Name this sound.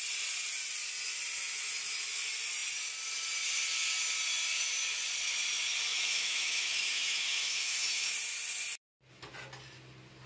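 power tool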